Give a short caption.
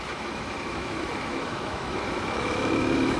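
KTM RC 200 single-cylinder motorcycle running at steady road speed, heard from the rider's seat with wind rushing over the microphone.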